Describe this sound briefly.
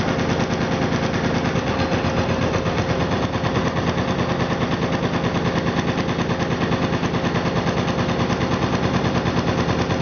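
Hydraulic demolition hammer on an excavator pounding concrete: a rapid, steady rattle of blows that goes on without a pause.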